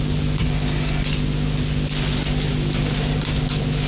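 Small scissors snipping embroidered cord: a few faint, sharp clicks spaced out over a low steady room hum.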